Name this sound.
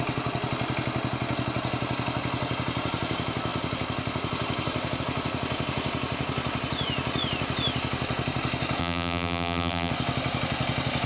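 power tiller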